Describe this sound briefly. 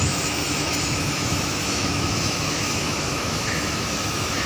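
Steady drone of marine engines.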